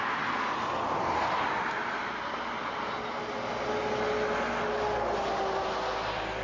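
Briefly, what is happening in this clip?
Road traffic.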